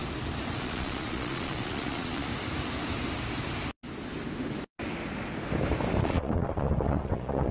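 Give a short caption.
A large waterfall pouring into a pool: a steady, even rush of falling water, broken briefly by edit cuts.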